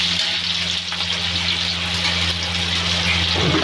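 Sliced onions sizzling in hot oil in an aluminium kadhai as they are browned for a tadka, stirred with a metal slotted spoon. There is a steady low hum under the sizzle.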